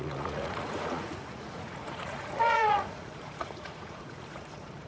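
Steady wind-like outdoor noise, with one short, loud, high-pitched call that dips slightly in pitch about two and a half seconds in.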